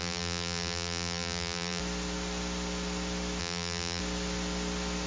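Steady electrical mains hum with a faint hiss underneath, a low buzzing tone with evenly spaced overtones that does not change. A sudden louder sound starts just at the very end.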